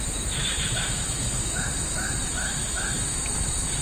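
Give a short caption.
Outdoor insect drone: a steady high buzz of crickets or cicadas with a constant thin whine over it. A bird calls now and then in short runs of four or five quick notes.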